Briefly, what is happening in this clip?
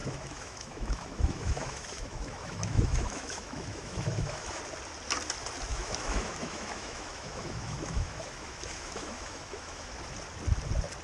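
Creek water rushing steadily around a solo open canoe.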